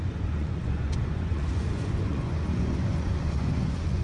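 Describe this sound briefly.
Low, steady rumble of a motor vehicle's engine running, with two faint clicks.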